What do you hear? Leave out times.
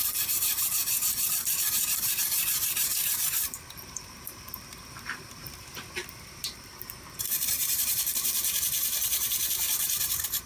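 A rusty steel knife blade being scrubbed wet with an abrasive to take off the rust.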